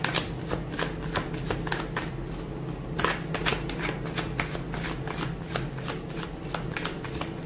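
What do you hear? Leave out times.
A deck of tarot cards being shuffled by hand: a steady run of light card clicks and slaps.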